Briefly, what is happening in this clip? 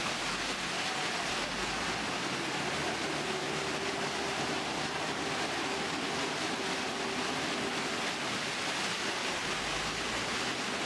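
Steady, loud rush of heavy monsoon rain and muddy floodwater.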